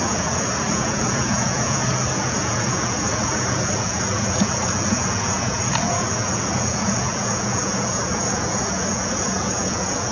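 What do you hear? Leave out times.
A steady, high-pitched insect chorus, shrilling without a break over a low, even background noise, with a few faint clicks.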